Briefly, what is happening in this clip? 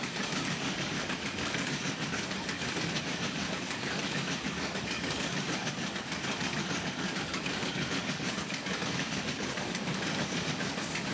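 Freight cars of a CN mixed freight train rolling past close by at speed: steady, loud noise of steel wheels on the rails.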